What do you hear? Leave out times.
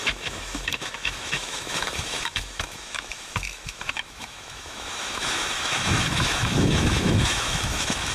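Cross-country skiing heard from the skier's own camera: skis sliding in a groomed track and ski poles planting in snow, a string of short clicks and scrapes.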